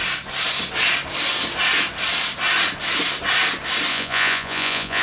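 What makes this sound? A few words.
air pump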